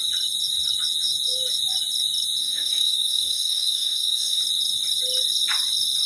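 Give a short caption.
Night insect chorus of crickets trilling steadily in several high-pitched layers, one of them pulsing rapidly, with a few faint clicks.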